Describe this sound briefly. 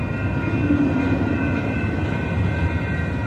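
Double-stack container train of well cars rolling past at close range: a steady rumble of wheels on rail, with a constant high squeal of several tones together running over it.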